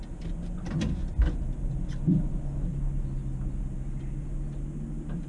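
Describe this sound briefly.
Small outboard motor running steadily at trolling speed, a low hum throughout. Over it come scattered knocks and rattles on the aluminium boat as a bass is reeled in and landed.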